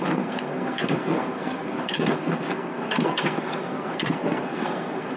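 A hand ratchet on the crankshaft bolt clicking in short bursts about once a second as a Honda B16A2 engine is turned over by hand.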